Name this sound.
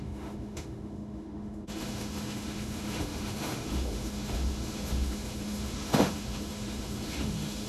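water tap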